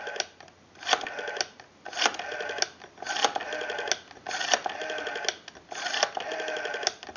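Western Electric 302 rotary dial being dialed through successive digits, about one a second: each time a click as the finger wheel is wound and released, then the whirring, pulsing return of the dial. The dial returns smoothly.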